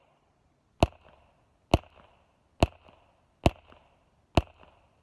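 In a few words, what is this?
pistol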